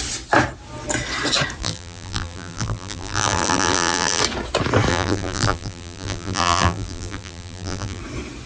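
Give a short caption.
Small sewing pieces and supplies being handled and put away: irregular rustling and crinkling with scattered light clicks and taps.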